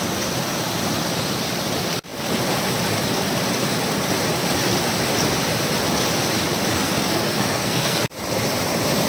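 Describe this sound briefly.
Waterfall and river water rushing and splashing over boulders.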